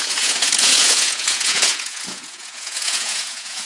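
Clear plastic factory wrap being pulled off a cardboard box and bunched up, crinkling. It is loudest about a second in, then goes on more softly.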